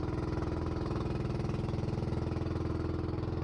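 Engine of a motorized outrigger fishing boat (banca) running steadily under way, one even engine note with no change in speed.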